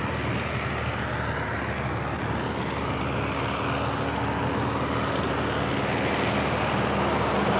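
Ford 7710 tractor's diesel engine running steadily under load while ploughing, a continuous drone that grows gradually louder.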